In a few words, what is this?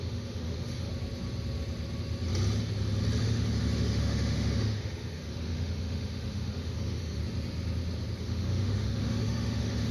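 tractor engine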